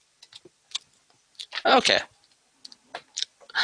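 A few faint, scattered clicks of a computer mouse, coming singly, with one short spoken "okay" in the middle.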